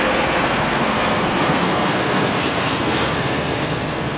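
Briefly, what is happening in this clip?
Airbus A380's four Rolls-Royce Trent 900 turbofans at take-off thrust as it climbs out and passes overhead.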